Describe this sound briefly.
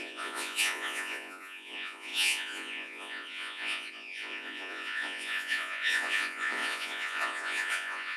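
A flock of chickens clucking and chattering without a break.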